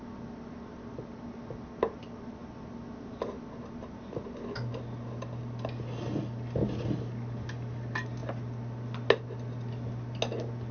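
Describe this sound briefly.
A spatula scraping thick cake batter out of a mixing bowl into a Bundt pan, with irregular sharp clinks and knocks as it taps against the bowl.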